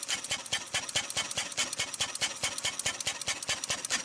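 Benz Patent-Motorwagen's single-cylinder four-stroke engine running steadily with a rapid, even clatter, firing every time rather than hit-and-miss.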